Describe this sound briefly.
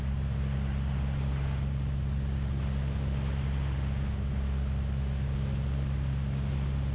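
Small aircraft's engine running steadily in flight: a constant low drone with a few steady tones and a rushing hiss above them.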